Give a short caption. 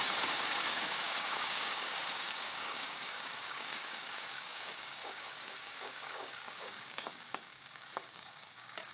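Gravy masala paste hitting hot refined oil in a kadhai: a loud sizzle that slowly dies down.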